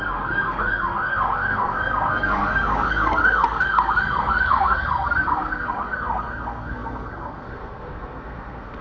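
Emergency vehicle siren in a fast yelp, rising and falling about three times a second and fading away near the end, over low street-traffic rumble.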